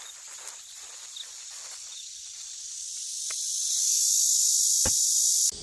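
Cicadas buzzing as a high hiss that swells to loud in the second half. Over it are light rustling of gear being handled and a short knock, then a louder thud about four and a half seconds in, like a pickup's door shutting.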